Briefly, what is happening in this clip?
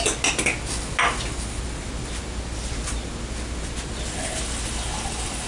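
Kitchen dishes and utensils clinking.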